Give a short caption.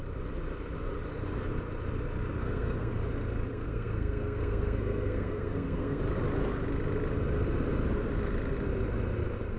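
KTM Duke 390's single-cylinder engine running as the motorcycle is ridden through traffic, heard from the rider's seat with steady road noise.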